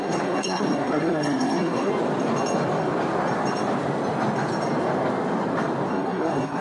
City Centre, Sheffield, South Yorkshire, UK - Halloween Carousel
Halloween party in Sheffield. Carousel scarier than ever.